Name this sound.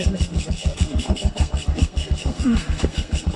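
engine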